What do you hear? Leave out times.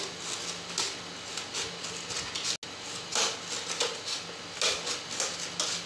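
Scissors snipping through a thin clear plastic bottle.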